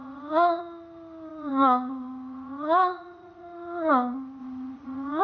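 A woman humming one continuous note that snaps up or down to a slightly different pitch about once a second, five times, each quick slide marked by a sharp swell in loudness. It is a vocal demonstration of a staccato articulation, the glide between notes made extremely fast.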